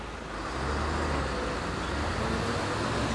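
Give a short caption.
Steady road traffic noise.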